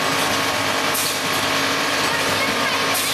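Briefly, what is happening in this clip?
HMK1600 spouted-pouch (doy pack) packaging machine running.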